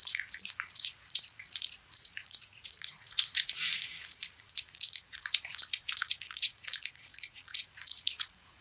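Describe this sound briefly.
A small dog chewing and gnawing on a stringy dog chew held in its paws: a fast, irregular run of sharp crunching clicks close to the microphone.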